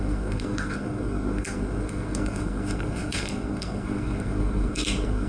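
Small screwdriver unscrewing a plastic two-pin mains plug: light, scattered clicks and scrapes of metal on plastic. Near the end, a louder burst of scraping and clatter as the plug's cover and base come apart.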